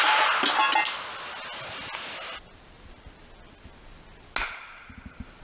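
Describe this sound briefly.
Seven single shots from a High Standard .22 rimfire convertible revolver.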